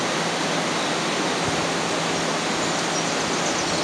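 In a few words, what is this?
background noise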